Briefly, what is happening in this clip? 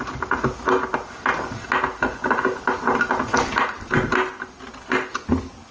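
Screws being turned by hand to fasten a rubber sensor pad into an aluminium hoverboard frame.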